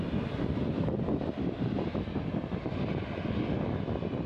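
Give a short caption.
Embraer E195's two GE CF34-10E turbofan engines running at taxi power.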